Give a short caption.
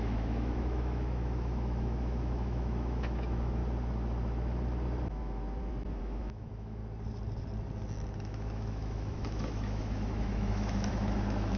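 CAT 304CR mini excavator's diesel engine running steadily under load while the machine drags a log in on a rope.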